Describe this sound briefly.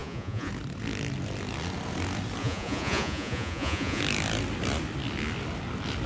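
Several supercross dirt bikes running on the track, their engines revving up and easing off, rising and falling in loudness.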